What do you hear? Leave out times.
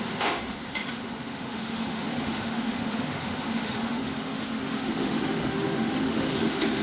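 Stir-frying in a wok over a gas wok burner: chicken and vegetables sizzling while a metal ladle stirs and scrapes, with several sharp clacks of the ladle against the wok.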